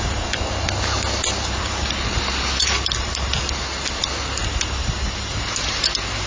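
Banding pliers clicking as a metal crimp band is squeezed shut around a red-tailed hawk's leg: scattered sharp metallic clicks, the loudest about a second in, over a steady low rumble.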